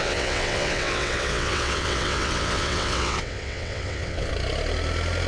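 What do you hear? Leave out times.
Old wheeled tractor's diesel engine running steadily while it pulls rotary weeders through a potato field, growing louder as it draws near.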